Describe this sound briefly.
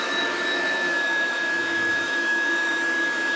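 Oreck XL XL2100RHS upright vacuum cleaner running steadily while vacuuming hair from carpet.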